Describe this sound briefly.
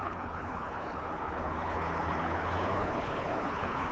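Eggs frying in a cast iron skillet over a wood fire.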